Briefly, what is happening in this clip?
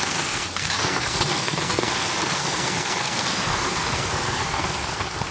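Skis sliding fast over packed snow.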